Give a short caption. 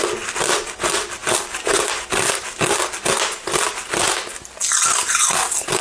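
Clear, hard ice being bitten and crunched between the teeth.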